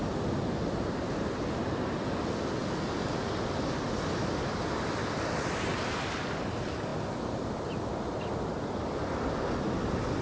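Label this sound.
ocean surf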